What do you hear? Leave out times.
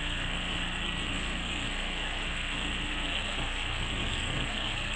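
Engine of a 15 in gauge miniature-railway diesel locomotive idling steadily while the locomotive sits on a turntable.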